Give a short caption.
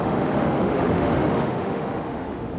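Ocean surf washing onto a sandy beach, a steady rush of noise that swells and eases several times.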